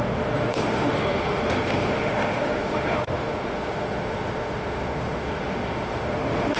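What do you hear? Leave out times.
Steady ballpark crowd ambience broken by two sharp cracks.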